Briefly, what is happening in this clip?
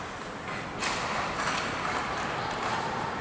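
Ice hockey play: skate blades scraping and carving the ice and sticks clattering.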